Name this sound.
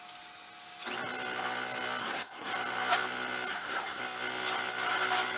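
wood lathe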